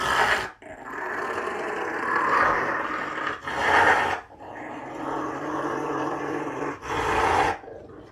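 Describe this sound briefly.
A Rottweiler's rumbling, growl-like 'purr'.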